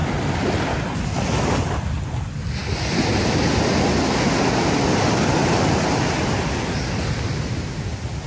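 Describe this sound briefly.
Ocean surf washing onto the beach, swelling and fading as each wave comes in, with wind buffeting the microphone.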